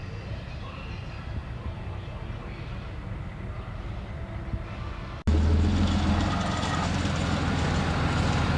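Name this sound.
vehicle engine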